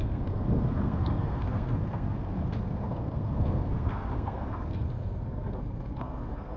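Wind noise on the microphone over choppy water, a steady low rush, with a few faint scattered ticks.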